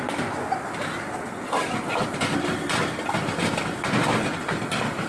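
Steel ladle scraping and knocking against a large iron wok as fried rice is stirred: irregular metallic clanks, about one or two a second, over a steady rushing background noise.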